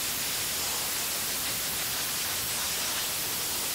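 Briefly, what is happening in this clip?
Compressed-air blow gun blowing sanding dust off a wooden cabinet door.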